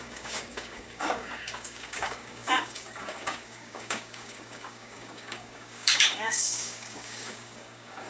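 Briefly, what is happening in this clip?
Dishes and cutlery clinking and knocking at a kitchen counter in scattered sharp clicks.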